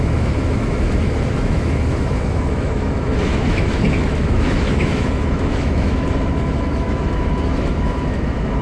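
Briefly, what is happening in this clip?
Volvo B7TL double-decker bus's diesel engine, heard from inside the bus while it is under way: a steady low drone carrying a high, steady whine, the bus's loud 'hoover' sound.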